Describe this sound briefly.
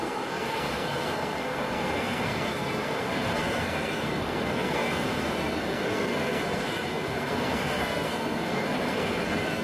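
Double-deck passenger cars rolling past at speed: a steady rumble and hiss of wheels on rail, with recurring clicks as the wheelsets cross rail joints.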